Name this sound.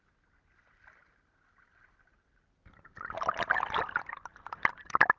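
water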